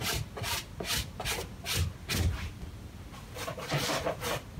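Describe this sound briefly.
Bristle paintbrush scrubbing oil paint onto unstretched canvas in runs of short back-and-forth strokes, with brief pauses between runs.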